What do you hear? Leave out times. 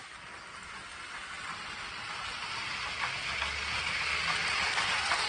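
Funwhole F9036 brick-built steam train rolling along plastic brick track: a dense, steady rattle of plastic wheels on the rails.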